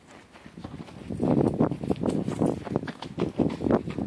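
Running footsteps crunching in snow close to the microphone, about three to four steps a second, starting quietly and getting loud about one and a half seconds in.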